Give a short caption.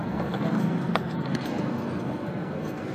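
Handling noise from a phone being taken off a scooter's handlebar mount: rubbing and a few sharp clicks over a steady low hum.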